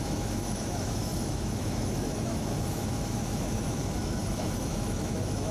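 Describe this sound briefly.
Jet aircraft engine noise on an airport apron: a steady, continuous rush with a faint high whine held throughout.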